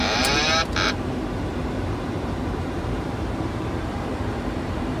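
Steady cockpit noise of a Boeing 737-800 descending on approach. For about the first second a hissing, warbling burst with sweeping tones sounds over it, then stops.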